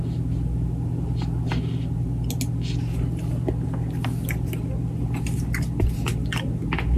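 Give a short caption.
A person chewing a mouthful of sushi up close to the microphone: soft wet smacks and clicks scattered throughout.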